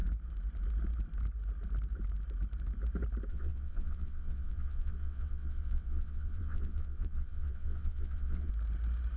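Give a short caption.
Cozy Mk4's pusher piston engine and propeller running steadily at low power while the plane rolls on the ground, a deep rumble that holds level throughout.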